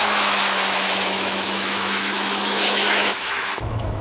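Tuned Mazda RX-7 (FD3S) rotary engine running hard at a steady high pitch as the car goes through a fast corner, with a lot of exhaust and wind noise. Near the end the sound changes abruptly to a deep, booming rumble as heard from inside the car.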